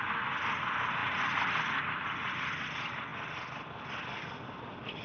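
Vintage open touring car driving along, its engine and road noise heard as a dense, hissy sound on an old film soundtrack, loudest in the first half and slowly easing off.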